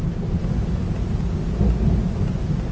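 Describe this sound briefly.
A 583-series electric sleeper train running, heard inside the car above a motor car's bogie: a steady low rumble of wheels and running gear.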